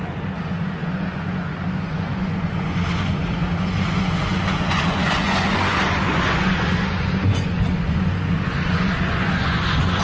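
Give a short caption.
John Deere compact tractor running a front-mounted snowblower: a steady engine drone that grows gradually louder.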